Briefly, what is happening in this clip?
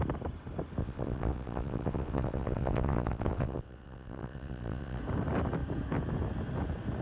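Heavy wind buffeting on the microphone and road rumble from a vehicle driving fast.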